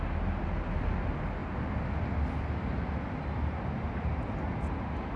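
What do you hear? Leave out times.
Steady street noise of vehicle engines and traffic: a low engine rumble under an even hiss, with no siren sounding.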